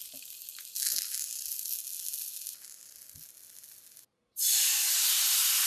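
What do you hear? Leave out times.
Fish and vegetables sizzling in a hot stainless-steel frying pan, with scattered light clicks of a metal spoon and tongs against the pan.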